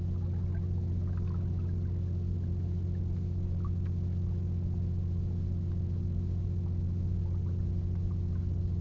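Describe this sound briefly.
Steady low hum, unchanging throughout, with a few faint scattered ticks above it.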